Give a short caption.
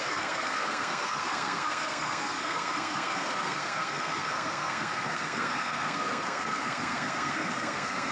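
Rushing water of a rocky stream cascading over boulders: a steady, even rush, with a faint steady high tone above it.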